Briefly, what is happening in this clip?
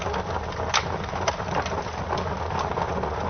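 Wood fire crackling in a fireplace: a steady hiss with frequent, irregular sharp pops and snaps.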